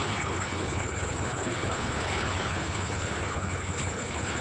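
Diesel locomotive running with a steady low drone, the idling or slowly approaching engine of a train at the station.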